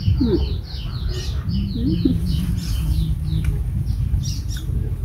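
A small bird chirping in a quick run of short, high notes, about three a second, then a couple more chirps near the end.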